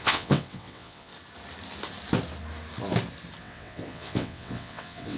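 Thin clear plastic shoe bag crinkling and rustling as it is torn open and a leather shoe is pulled out, with a handful of sharp crackles, the loudest just after the start.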